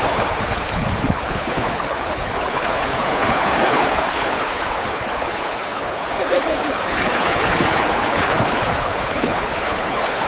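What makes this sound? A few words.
waves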